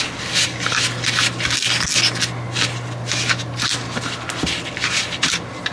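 Fingers working crumbly powdered waffle dough in a small plastic tray mold, pressing the powder and water together toward a dough: irregular scratchy rustles with small clicks of fingertips against the plastic.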